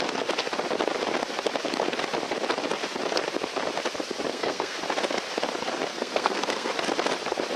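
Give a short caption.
Floodwater of the swollen Shimanto River rushing and churning in a steady, dense noise.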